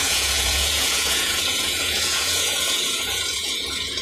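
Chicken drumsticks in hot oil hissing and bubbling in a pan as water is added to them, the sizzle slowly dying down as the water cools the pan.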